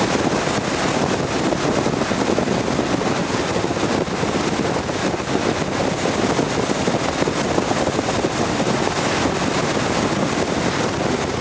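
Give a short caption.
Lotus Elan M100 driven at speed, heard from inside the cabin: a steady rush of wind and road noise that does not let up.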